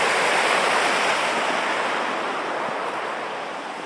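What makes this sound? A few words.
stream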